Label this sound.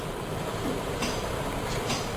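noise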